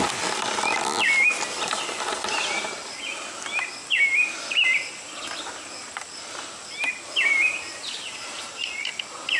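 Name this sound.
bird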